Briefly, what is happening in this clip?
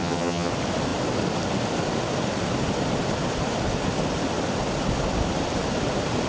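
Stream water rushing steadily over a rock slab.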